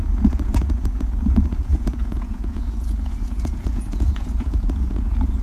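Irregular clicking and knocking of a moving camera rig travelling over a brick-paved street, with a steady low rumble underneath.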